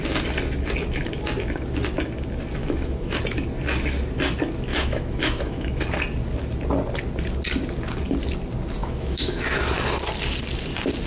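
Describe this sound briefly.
Close-miked chewing of a toasted Italian BMT sub on herbs-and-cheese bread, with small crunches and wet mouth clicks scattered throughout.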